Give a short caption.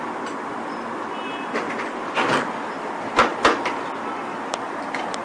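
Plastic diffuser plate and reflector sheet of an LED TV's backlight being lifted and handled: a few short clattering knocks.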